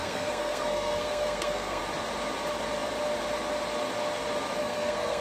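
Fiber laser marking machine running while it marks a nameplate: a steady fan hiss with a constant hum.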